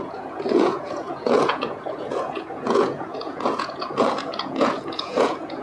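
Close-miked chewing of crispy fried potatoes: a run of short, irregular crunches, about two a second.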